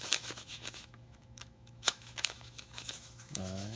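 US $50 paper banknotes being counted by hand, each bill peeled and flicked off the stack with a crisp papery snap; the snaps come irregularly, the loudest about two seconds in.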